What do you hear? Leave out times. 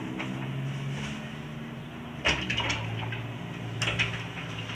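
Scattered knocks and rustles of things being handled close by.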